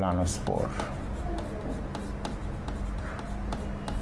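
A marker writing on a board in faint, short strokes, after a brief spoken word at the start.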